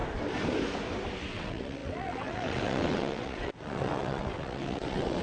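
Busy beach ambience: small sea waves washing on the shore and wind buffeting the microphone, with scattered voices and shouts of bathers. The sound cuts out for an instant a little past halfway.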